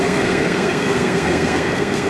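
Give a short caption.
Freight train wagons rolling past at speed: steady noise of steel wheels on rail.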